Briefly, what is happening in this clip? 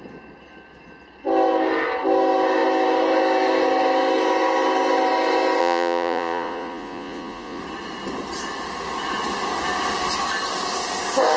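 Diesel locomotive's multi-chime air horn sounding for a grade crossing.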